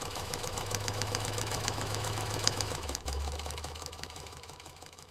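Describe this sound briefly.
Sewing machine running: a rapid, even ticking over a low motor hum.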